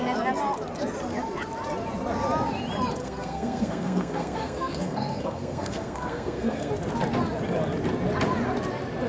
Mont-Saint-Guibert, Belgique - Soapbox race
A soapbox race in Mont-St-Guibert. A little girl is crying.